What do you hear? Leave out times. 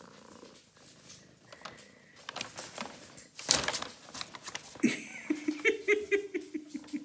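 Paper carrier bag rustling and crinkling as a cat rolls and paws about inside it.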